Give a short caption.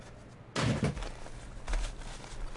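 Hands handling a rigid presentation box and a velvet drawstring pouch on a tabletop: light taps and rustles.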